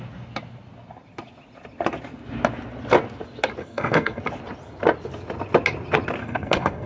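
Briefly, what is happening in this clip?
Irregular sharp clicks and knocks of parts being handled on a Honda HR215 lawnmower's engine.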